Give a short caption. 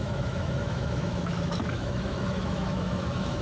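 Steady low rumble with a faint steady hum: the background din of a busy street food stall.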